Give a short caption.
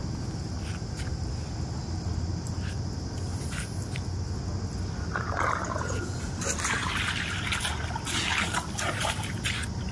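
Outdoor ambience beside a swimming pool: a steady low rumble under a constant high-pitched drone.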